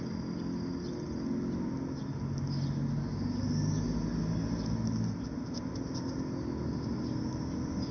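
Outdoor background: a steady low hum with brief high-pitched chirps and ticks scattered through it, and one rising high chirp about three and a half seconds in.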